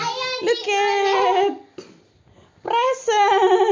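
A young child singing in a high voice, two phrases with a pause of about a second between them.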